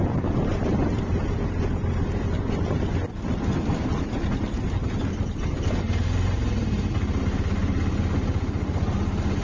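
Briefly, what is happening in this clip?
Auto-rickshaw engine running steadily while driving on the road, a low drone with road and wind noise over it.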